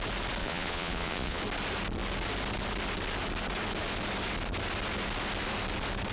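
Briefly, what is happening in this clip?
Wind blasting over an action camera's microphone on a bicycle descending at over 50 mph: a very loud, steady rush of noise that never lets up.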